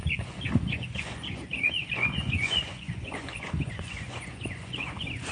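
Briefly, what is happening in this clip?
Footsteps walking through grass, with many small birds chirping throughout and a faint, steady, high insect trill.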